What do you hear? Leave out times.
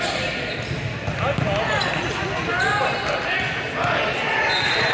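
Indistinct chatter of players and spectators echoing in a large gym, with occasional thuds of a volleyball bouncing on the court floor and a few brief high squeaks.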